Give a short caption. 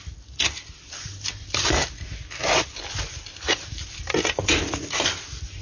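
A spade being driven into the ground and turning over soil covered with dry straw mulch: a run of irregular, sharp crunching strikes, more than a dozen, with straw and earth scraping and rustling between them.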